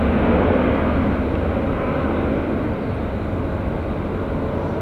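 Boeing 787-8 airliner climbing away after takeoff: a steady jet engine rumble that slowly fades.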